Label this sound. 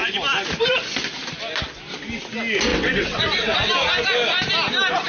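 football players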